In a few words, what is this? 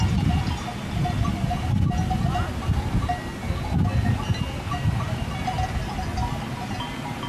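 livestock bell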